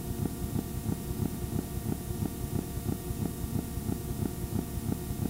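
A steady low hum with a fast, regular ticking buzz, about six ticks a second, and no programme sound.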